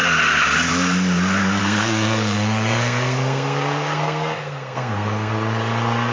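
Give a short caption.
Škoda Octavia TDI rally car's turbodiesel engine driven hard. Its pitch falls as it brakes into bends and climbs as it accelerates out, with sudden drops at each gear change.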